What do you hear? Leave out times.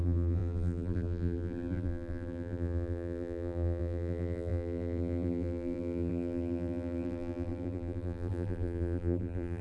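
Kawasaki Z900's inline-four engine pulling up through the gears.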